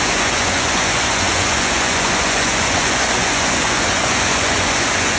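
Shallow woodland stream flowing over small riffles and stones: a steady, even rush of water.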